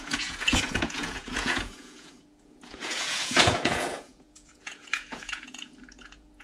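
Handling noise of a Märklin model locomotive being lifted out of its cardboard box and plastic insert: rustling and scraping with many small clicks. There is a louder scuffle about halfway through as the box is pushed aside, then scattered light clicks as the model is handled.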